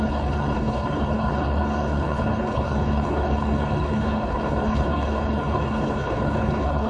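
Airbus A320 jet engines running steadily during the climb, heard from inside the cabin: a loud, even rumble and hiss with several steady whining tones and a low hum that pulses gently.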